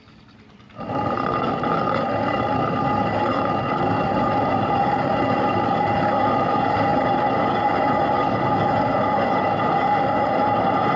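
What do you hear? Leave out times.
Hand-turned stone quern grinding wheat into coarse broken wheat.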